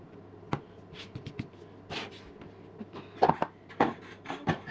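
Kitchen utensils and containers handled on a counter: a scattered run of light knocks and clicks, the loudest a little after halfway.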